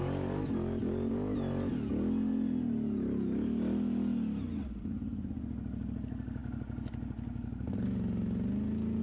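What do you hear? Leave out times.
ATV engine running hard on an off-road ride.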